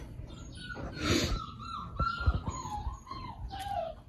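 A thin, wavering high-pitched animal call that slides slowly down in pitch over a couple of seconds, with a short burst of noise about a second in.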